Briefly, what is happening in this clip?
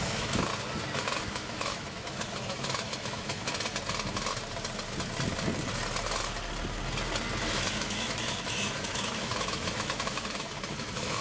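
A pack of vintage two-stroke scooters, Vespas among them, running and moving off together, many small engines at once.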